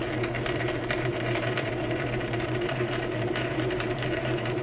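South Bend 9A metal lathe running with its faceplate and drive dog turning. A steady mechanical hum from the motor and drive, with faint light ticking.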